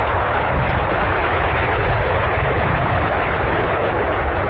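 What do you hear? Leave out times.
Jet aircraft engines running loud.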